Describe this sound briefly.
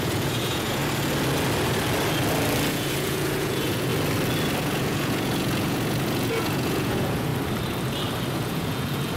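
Honda Win motorcycle's single-cylinder four-stroke engine running while riding in dense scooter traffic: a steady low engine note under a constant rush of road and wind noise.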